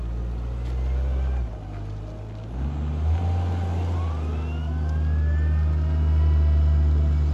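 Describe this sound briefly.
Compact wheel loader's diesel engine running as it moves a square straw bale, its engine speed stepping up and down.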